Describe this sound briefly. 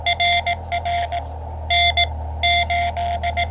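Morse code (CW) beeping from a Xiegu X-6100 transceiver's speaker: a single steady mid-pitched tone keyed in dots and dashes over a narrow band of receiver hiss.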